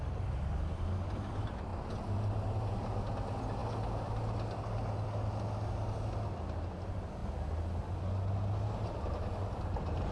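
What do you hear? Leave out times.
Heavy diesel earthmoving machinery running, the engine note shifting up and down under changing load.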